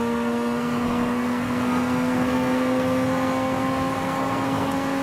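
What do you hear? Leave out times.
Supercharged 3.5-litre V6 of a Lotus Exige rally car driven hard.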